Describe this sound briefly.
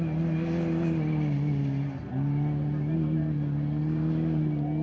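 Off-road racing buggy engine revving hard along a dirt course.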